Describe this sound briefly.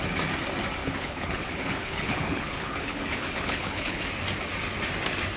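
Motorized Lego City Cargo Train (60052) running on plastic track: the electric train motor whirs and the wheels rattle over the rails.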